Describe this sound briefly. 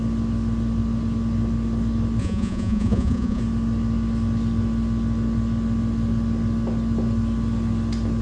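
Steady room hum with a constant low drone, with a few faint taps and squeaks of a marker writing on a whiteboard.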